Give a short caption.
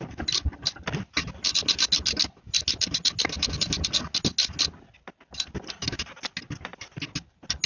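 Hand ratchet clicking in bursts of rapid strokes with short pauses between, tightening the bolts of a small lawnmower engine's housing.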